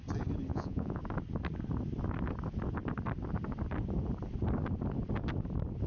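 Wind buffeting a phone's microphone: a loud, uneven low rumble that gusts throughout.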